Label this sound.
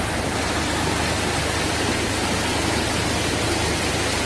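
river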